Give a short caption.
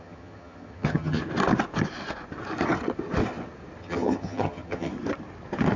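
Toy packaging being handled.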